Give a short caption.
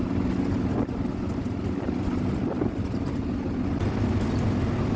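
A coach's engine running under load with road noise, heard from inside the cabin at speed. The engine note is steady.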